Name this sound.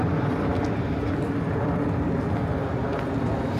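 traffic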